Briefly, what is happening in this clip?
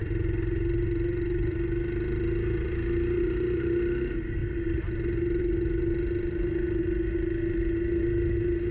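Motorcycle engine running steadily under way, with a constant hum over low wind and road rumble.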